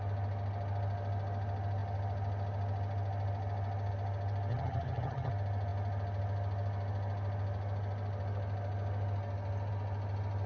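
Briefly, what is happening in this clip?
Washing machine drum spinning at a steady 800 rpm during the spin cycle: an even motor hum with a constant whine, holding the same speed throughout.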